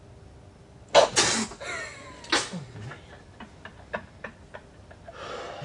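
A sudden loud startled yell about half a second in, then laughter that trails into short, sharp breathy bursts and gasps.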